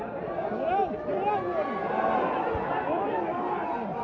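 Football crowd shouting, many voices overlapping, louder from about a second in as a goalmouth attack builds.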